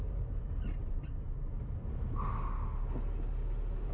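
Renault Kangoo van driving on a country road, heard from inside the cabin: a steady low engine and road rumble. A brief higher-pitched noise cuts through about two and a half seconds in.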